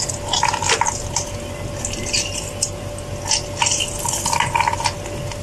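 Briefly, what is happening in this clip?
Lemon being squeezed by hand over a plastic jug of juice: scattered faint wet squelches and drips.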